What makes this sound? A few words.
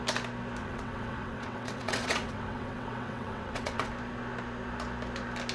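noodles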